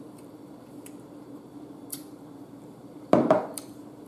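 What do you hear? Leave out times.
Hot sauce shaken from a bottle onto an air-fried chicken wing, with faint clicks.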